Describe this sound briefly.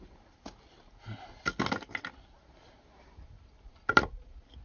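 Irregular clicks, knocks and scrapes.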